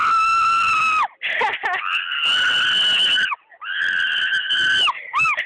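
A young person screaming: three long, loud, high-pitched screams, each held at a steady pitch, followed by shorter broken cries near the end.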